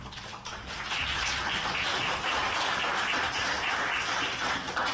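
Audience applauding: many hands clapping, swelling about a second in and dying away near the end.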